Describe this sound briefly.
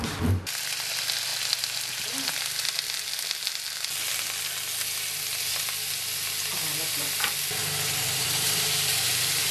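Monkfish steaks sizzling in butter in a hot non-stick frying pan, a steady frying hiss. Before it, a knife cuts through a chilled chorizo-butter crust log, ending in a sharp knock.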